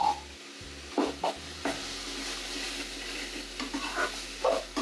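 Tomato-onion masala sizzling in hot oil in a metal kadai while a spatula stirs it, scraping and clinking against the pan a few times about a second in and again around four to five seconds. The masala is being fried down until the oil separates.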